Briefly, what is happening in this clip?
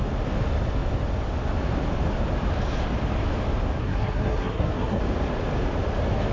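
Steady rumble of a car being driven: engine, tyre and wind noise.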